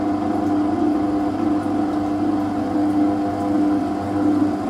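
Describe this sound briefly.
Asko 12605 front-loading washing machine on its long spin, running with a steady, unchanging whine.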